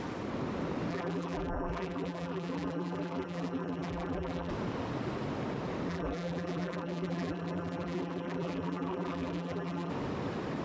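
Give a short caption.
Small rocky stream rushing over rocks in shallow riffles: a steady wash of flowing water.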